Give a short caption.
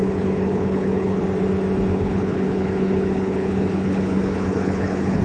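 Refrigeration condensing unit running: a Copeland 13 HP semi-hermetic compressor hums steadily under the whoosh of its axial condenser fans.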